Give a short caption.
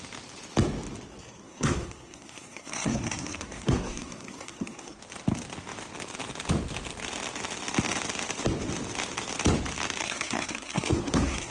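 Consumer aerial fireworks going off.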